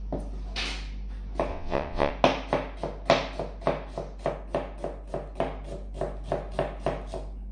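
Chef's knife slicing an onion into strips on a plastic cutting board: a steady run of knife strokes knocking the board, about three a second, starting half a second in and stopping shortly before the end.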